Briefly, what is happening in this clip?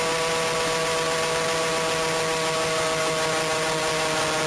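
Radio-controlled model Heinkel He 219's motors and propellers running in flight, picked up by a camera on the airframe.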